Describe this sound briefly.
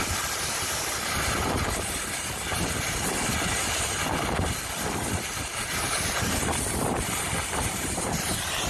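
Brazing torch flame burning at the copper refrigerant lines with a steady rushing roar, with a few brief louder surges.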